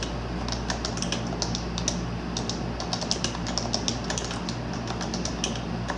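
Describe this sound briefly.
Continuous fast typing on a Kinesis Freestyle Edge split mechanical keyboard: a dense run of key clicks and clacks.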